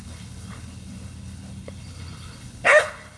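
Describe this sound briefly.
A dog barking again and again.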